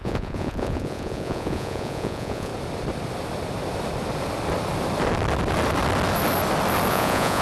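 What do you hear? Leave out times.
Heavy wind buffeting on the microphone of a wing-mirror-mounted GoPro on a moving Suzuki Burgman 400 scooter.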